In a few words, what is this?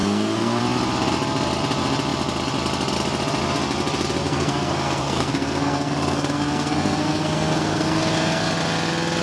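fire pump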